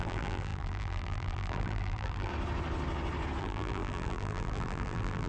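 Ursus C-360 3P tractor's four-cylinder diesel engine running steadily, heard from inside the cab.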